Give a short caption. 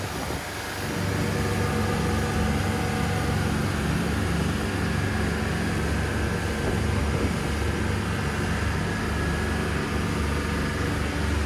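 Sunseeker Portofino 34 motor cruiser running at speed: a steady engine drone under the rush of water along the hull.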